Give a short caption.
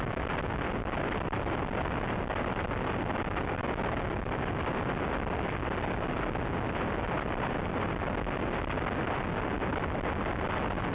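Wind rushing over the microphone of a camera on a motorcycle moving at road speed, a loud, steady roar that swamps the engine and the tyres on the wet road.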